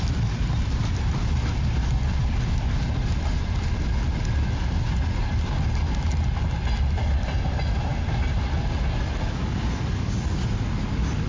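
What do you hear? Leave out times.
Train running on rails.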